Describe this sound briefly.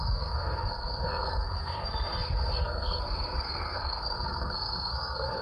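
Crickets trilling steadily in a grassy meadow as one continuous high-pitched tone, over a low fluttering rumble.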